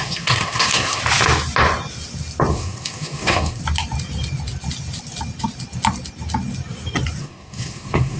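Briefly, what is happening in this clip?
Scattered light clicks, taps and brief rustles of a gloved hand handling the paper liner of a soap loaf mould and the plastic cups beside it.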